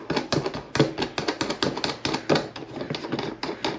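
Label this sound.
scraping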